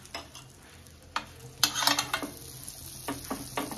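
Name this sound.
frying pan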